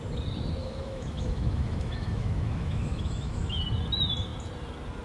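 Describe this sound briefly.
Small birds chirping and calling.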